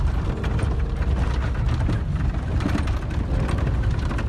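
Steady low engine rumble of a vehicle under way, with light rattles and clicks over it.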